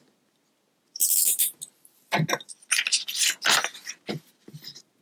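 A box cutter blade slices along the folded crease of a sheet of origami paper, a short noisy swish about a second in. It is followed by several short crisp paper rustles as the two cut pieces are separated and handled.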